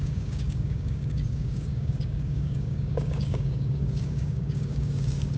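Lemongrass stalks being cut by hand with a small blade: light snips, ticks and rustling of the grass. A steady low hum runs underneath and is the loudest part.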